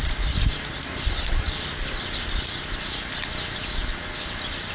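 Small birds chirping steadily in the background, with low rumbling buffeting on the microphone that dies away in the first second and a few faint clicks.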